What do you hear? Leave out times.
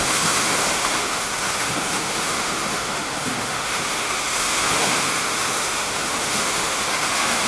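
Small waves of a calm sea lapping and washing against shoreline boulders.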